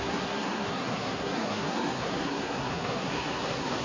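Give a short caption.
Small sea waves breaking and washing up over shallow sand: a steady surf wash.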